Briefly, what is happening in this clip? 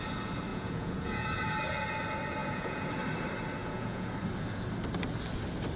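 Electric go-kart running on an indoor track: a steady rumble of motor and tyres.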